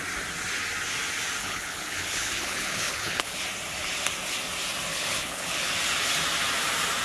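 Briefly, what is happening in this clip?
A match is struck and flares.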